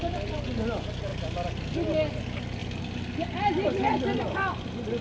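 Several men talking in the street, their voices overlapping and loudest about three and a half seconds in, over a steady low hum like an idling engine.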